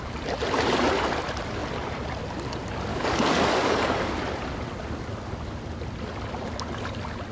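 Underwater water noise, a rushing, bubbling hiss that swells twice, about half a second in and again about three seconds in, with a few faint clicks near the end.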